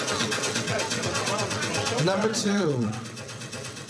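Audience voices talking over one another and calling out. The crowd noise drops off about three seconds in.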